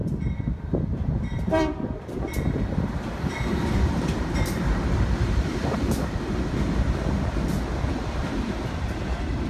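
BNSF freight diesel locomotives sounding the horn, one blast ending at the start and another short blast about one and a half seconds in, then the locomotives and double-stack intermodal container cars passing close by with a loud, steady rumble and scattered clicks from the wheels on the rails.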